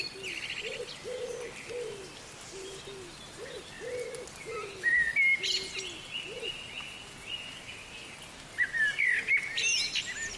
Dartington, Devon, UK - soundcamp2015dartington blackbird in gardens in rain
2 May 2015, 18:31